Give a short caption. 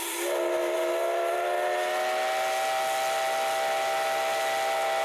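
Steam whistle of the D51 200 steam locomotive, sounded as its departure signal.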